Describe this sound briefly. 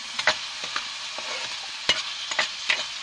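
Sliced bitter gourd with onion and garlic sizzling steadily in oil in a frying pan.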